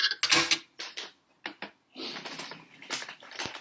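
Glass and ceramic tea ware handled on a tea tray: one sharp clink or knock about half a second in, a few light clicks after it, then soft rustling.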